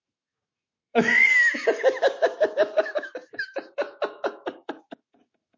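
A man bursting into loud laughter about a second in: a quick run of ha-ha pulses, about five a second, that fades away.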